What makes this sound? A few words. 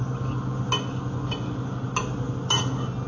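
fork and bowl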